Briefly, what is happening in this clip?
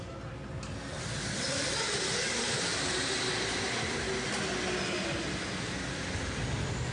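Go-karts pulling away and passing close by.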